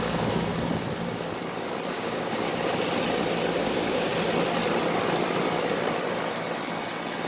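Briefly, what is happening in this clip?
Old Goodman packaged HVAC unit running, its top condenser fan blowing air steadily over a constant low hum.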